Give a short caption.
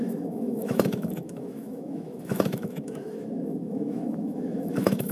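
Propeller of an ASP 180 two-stroke model engine, converted to petrol, being flicked by hand with the choke on. The engine does not fire.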